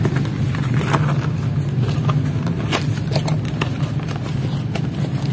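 A thin plastic carrier bag crinkling and a small cardboard box being handled and its flap opened: scattered sharp crackles and taps over a steady low hum.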